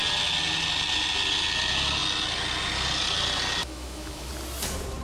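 Land Rover 4x4 engine running off-road, with a steady hiss over it that stops suddenly about four seconds in, followed by a sharp knock near the end.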